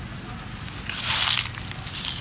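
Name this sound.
dry leaves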